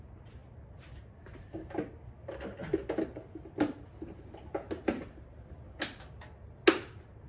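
Hard plastic air-intake parts clicking and knocking as they are handled and set down, at an uneven pace, the loudest knock about six and a half seconds in.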